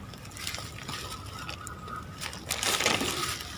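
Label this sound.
plastic bag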